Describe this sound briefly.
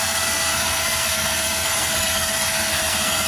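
Cordless drill running steadily under firm pressure, boring a pilot hole with a short, cut-down bit through a lining board into the van's inner panel.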